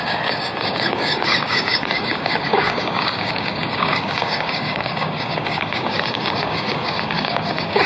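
Banded woodpecker nestlings calling from inside the nest cavity, heard as short sharp ticks at irregular intervals. A fast, even high pulsing runs with them and stops shortly before the end.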